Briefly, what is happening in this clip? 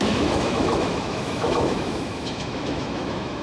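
Odakyu 30000 series EXEα Romancecar electric train passing at speed.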